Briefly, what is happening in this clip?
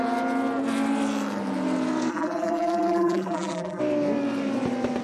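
Judd GV10 3.5-litre naturally aspirated V10 of a 1992 Lola T92/10 Group C race car at racing speed.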